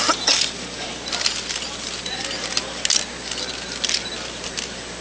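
A few sharp camera shutter clicks, spaced irregularly and the loudest about three seconds in, over a steady electrical hum in the sound feed.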